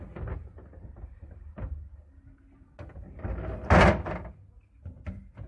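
Plastic drawer and shelf of a no-frost refrigerator being handled: several short knocks and clicks, with a louder sliding rush about three and a half seconds in.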